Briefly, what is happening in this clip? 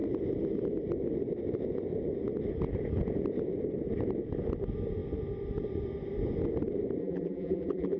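A car driving at a steady pace, heard from a camera mounted outside on its bonnet: a loud, steady rumble of wind and road noise over the engine.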